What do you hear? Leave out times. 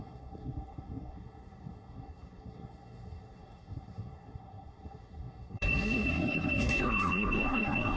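A Sheffield Supertram tram draws near and passes close by.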